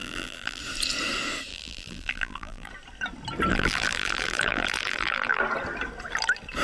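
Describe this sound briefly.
Scuba regulator breathing underwater: a hissing inhale through the demand valve.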